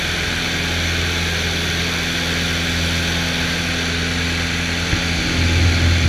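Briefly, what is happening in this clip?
Small single-engine plane's propeller engine running steadily at full power during takeoff and climb, heard inside the cabin as a loud, steady low drone.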